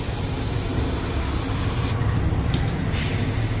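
Steady hiss of air blowing powder out of a homemade powder coating gun, a glass jar with plastic pipes, in a fine spray. The upper part of the hiss drops away for about a second midway.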